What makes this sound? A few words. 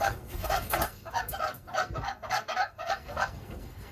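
parrot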